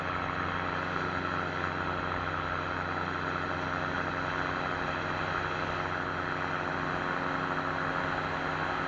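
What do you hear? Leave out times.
Air Command gyroplane's engine and pusher propeller heard from on board, running at a steady drone on the landing approach.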